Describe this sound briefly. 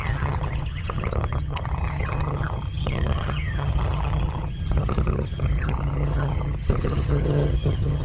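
Songbirds calling: many short chirps sliding down in pitch.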